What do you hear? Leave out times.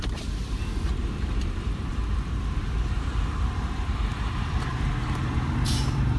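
Low, steady rumble of freight cars (covered hoppers and tank cars) rolling past a grade crossing, heard from inside a car's cabin.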